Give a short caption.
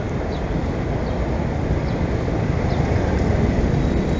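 Steady traffic noise from cars and motorcycles on a busy city road.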